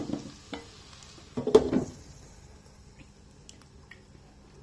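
Pots and pans being handled on a stovetop: a few light knocks, then a louder clatter about two seconds in, followed by faint ticking.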